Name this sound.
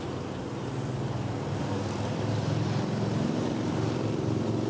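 engine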